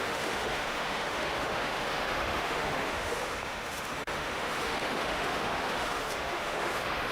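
Small waves washing onto a sandy beach: a steady hiss of gentle surf that swells and eases slightly.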